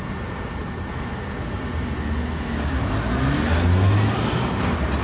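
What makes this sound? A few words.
vehicle engine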